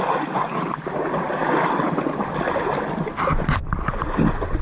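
Shallow creek water gurgling and splashing around a kayak as it moves along. About three and a half seconds in, a low rumble and a few knocks come in.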